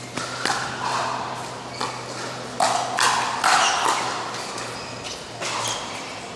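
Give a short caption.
Pickleball rally.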